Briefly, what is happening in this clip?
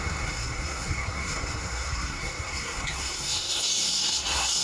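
A belt-driven wood lathe spins a wooden blank while a hand-held chisel cuts it, making a steady hissing scrape as the tool shaves the wood.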